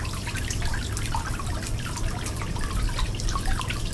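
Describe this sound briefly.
Miniature dollhouse faucet running, a thin stream of water trickling and splashing into a small plastic sink over a low steady hum.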